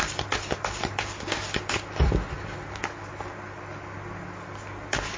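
Tarot cards being shuffled by hand: quick light clicks of the cards slapping together, with a dull thump a little after two seconds, a quieter pause in the middle, and more clicking near the end.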